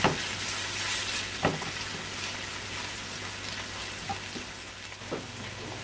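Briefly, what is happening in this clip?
Hot oil in an aluminium pot sizzling: first in loud, irregular crackling bursts with short gaps.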